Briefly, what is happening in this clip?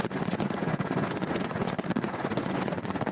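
UH-60 Black Hawk helicopter's twin turboshaft engines and rotor heard from inside the cabin: a loud, steady drone and rush.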